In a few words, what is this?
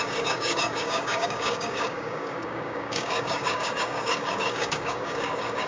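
whisk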